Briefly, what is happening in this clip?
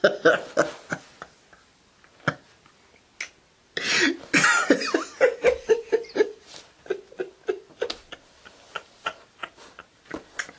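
A man laughing hard and breathlessly: a couple of longer bursts of laughter.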